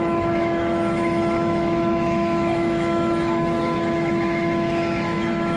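Steady running noise of a Shinkansen bullet train heard from inside the carriage: an even rumble with a constant hum of several steady tones.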